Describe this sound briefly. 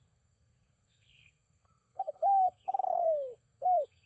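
Male spotted dove cooing: six phrases, each of a few falling coos ending on a short clipped note.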